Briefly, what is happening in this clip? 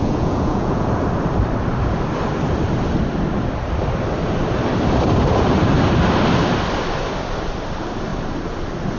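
Ocean surf.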